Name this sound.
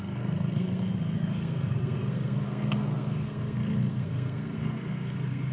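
dog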